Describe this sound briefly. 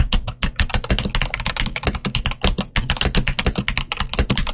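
Continuous typing on a Yunzii YZ75 Pro mechanical keyboard with Gateron G Pro Yellow linear switches and SA-profile PBT keycaps.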